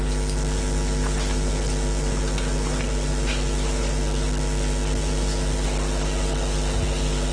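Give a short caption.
A steady machine hum with an even hiss over it, holding constant with no change in pitch or level, with a couple of faint clicks.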